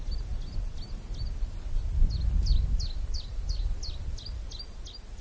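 A small bird calling a series of short, high chirps that each drop in pitch, a few at first, then about three a second from two seconds in until near the end. Underneath runs a steady low rumble of wind on the microphone.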